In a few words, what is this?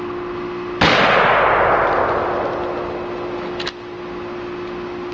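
shotgun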